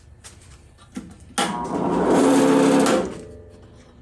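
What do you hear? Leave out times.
Workshop handling sounds around a wooden drawknife handle blank held in a small machine.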